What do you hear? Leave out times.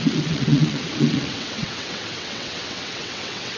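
Steady heavy rain falling on a small stream and the leaves along its banks.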